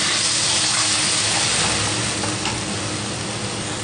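Yogurt-marinated chicken tikka strips sizzling in oil in a hot kadai over high flame as they are stirred. The sizzle is louder in the first second or so, then eases off, with a faint clink of the spoon once partway through.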